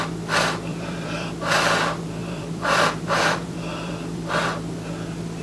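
Short puffs of breath blown by mouth onto wet acrylic pour paint to push it out across the canvas, about six puffs, unevenly spaced, over a steady low hum.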